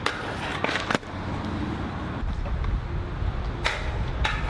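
Stunt scooter riding on a concrete skate park: hard wheels rolling with a low rumble, and several sharp clacks of the wheels and deck hitting the concrete.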